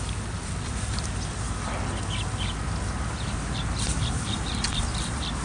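A small bird chirping in a quick series of short notes through the middle, over a steady low background rumble. There are a few sharp crunches, two of them close together near the end, as a zebu cow pulls and chews dry rice straw.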